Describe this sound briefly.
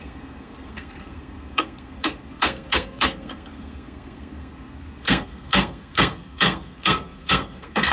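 Hammer striking a chisel against the steel inner race of an old wheel bearing on a rear hub held in a vise, to crack it off.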